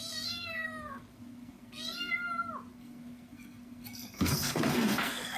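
A small kitten meowing twice, each meow about a second long and dropping in pitch at the end. Then comes a louder clattering thump and scuffle, the loudest sound here, as the kitten gets down from a chair onto a tile floor.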